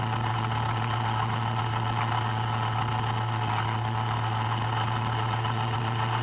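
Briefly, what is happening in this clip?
Suzuki Bandit 1200 inline-four engine running under way on a motorcycle, heard from the bike.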